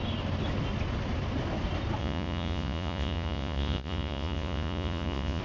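Steady background noise with a low hum underneath, and a faint, brief high chirp near the end.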